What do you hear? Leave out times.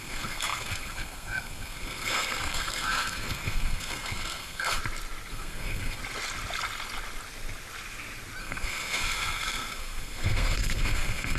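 Water sloshing and splashing around a person's legs as they wade through shallow lake water hauling a seine net.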